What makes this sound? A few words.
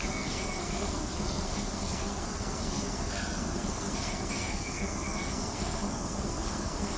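animal chirps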